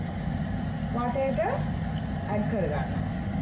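Water poured from a glass into a pot of simmering chicken curry, heard as a steady wash of noise. A couple of brief vocal sounds come through in the middle.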